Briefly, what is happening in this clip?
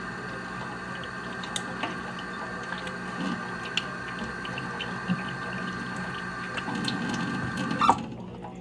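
Kitchen tap running steadily.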